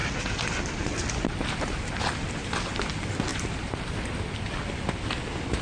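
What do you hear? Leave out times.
Footsteps walking on a dirt path, a scatter of small crunches and clicks over a steady hiss.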